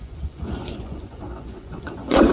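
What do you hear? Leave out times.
Vegetable pieces knocking into a plastic food processor bowl.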